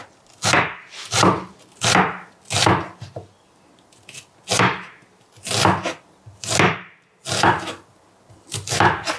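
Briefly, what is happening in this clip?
Chef's knife slicing a brown onion thinly on a wooden cutting board.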